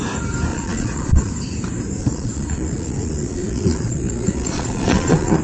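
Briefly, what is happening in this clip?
A clear plastic bottle and its lid handled on sandy ground: scattered light knocks, clicks and rustles.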